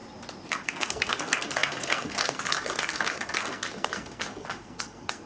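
Audience applauding. The clapping starts about a second in, swells, then thins out and stops about five seconds in.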